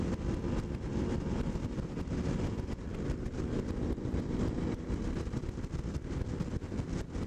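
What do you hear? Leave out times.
Kawasaki motorcycle engine running at a steady cruise, its pitch drifting gently up and down, under heavy wind rush and road noise on the microphone.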